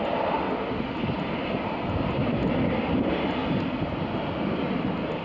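Jet airliner engines heard across the airfield: a steady, even rushing noise.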